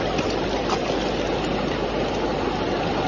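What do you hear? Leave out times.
Shallow river water flowing over stones: a steady rush with no let-up.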